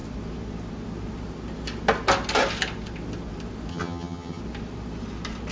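Cooking utensil clatter: a slotted spoon knocking and scraping in a large aluminium stockpot as boiled corn cobs are lifted out into a foil pan, with a short cluster of clanks about two seconds in and lighter taps after, over a steady low hum.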